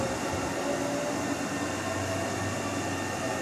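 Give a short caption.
1995 Haas VF6 vertical machining centre running through a dry cycle: a steady machine hum with the axis drives moving the table back and forth, the low drone rising and dropping as each move starts and stops.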